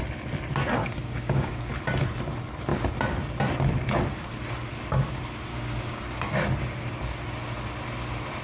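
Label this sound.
stir-frying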